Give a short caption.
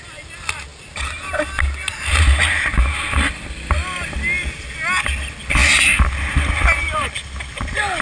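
Wind rumbling on a helmet camera's microphone, with short rising-and-falling yelps or voice sounds.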